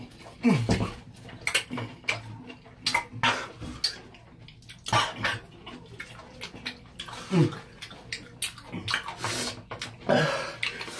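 Two people hissing and blowing air in and out in sharp, uneven breaths, with several short groans that slide down in pitch, reacting to the burn of hot peppers in their mouths.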